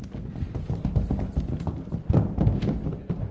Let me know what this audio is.
A group of people starting to run.